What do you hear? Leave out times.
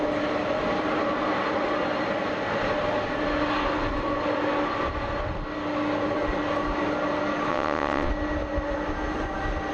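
Boeing 767-300ER's turbofan engines running at taxi power: a steady whine over a low droning tone.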